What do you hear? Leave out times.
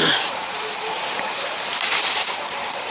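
A cricket chirping steadily in a high, fast-pulsing trill.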